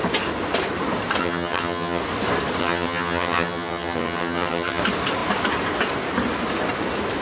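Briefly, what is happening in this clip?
760 mm narrow-gauge forest-railway steam train running along the track: a steady loud rumble with wheels clicking and clattering over the rail joints, and a hiss of steam.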